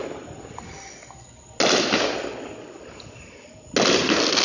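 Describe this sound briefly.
Aerial fireworks bursting in the sky.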